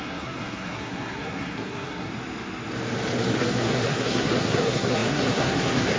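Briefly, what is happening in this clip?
Claas Lexion 560 Terra-Trac combine harvester running while cutting barley with its V660 header: a steady machine drone with a held tone.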